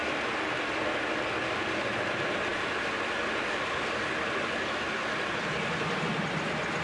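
S gauge Lionel American Flyer Blue Comet model train, a 4-6-2 steam engine with heavyweight passenger cars, running steadily on two-rail track: a continuous mechanical rolling noise from its wheels on the rails.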